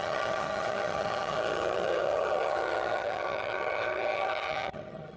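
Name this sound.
steam whistle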